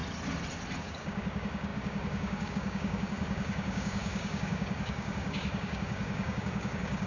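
Norfolk Southern diesel locomotive engines running as the units roll slowly past close by. From about one and a half seconds in there is a steady, rhythmic chugging at about six beats a second.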